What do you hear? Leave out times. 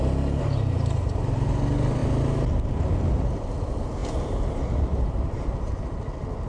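2017 Honda Grom's 125 cc single-cylinder engine running under the rider, its pitch rising and falling as it revs and eases off through the gears.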